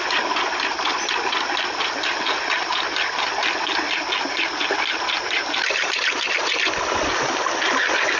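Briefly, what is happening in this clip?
A stone being ground against a wet river boulder in quick, rhythmic back-and-forth strokes, a steady scraping while a stone spear point is sharpened. Stream water runs under it.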